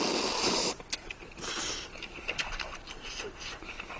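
Instant ramen noodles slurped loudly into the mouth for about a second, a shorter slurp about one and a half seconds in, then chewing with small wet clicks.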